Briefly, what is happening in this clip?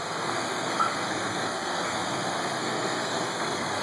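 Water pouring over a dam spillway into the gorge below.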